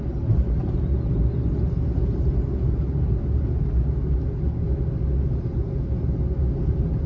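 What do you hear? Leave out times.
Car driving along a rough country road, heard from inside the cabin: a steady low rumble of tyres and engine, with a faint steady whine above it.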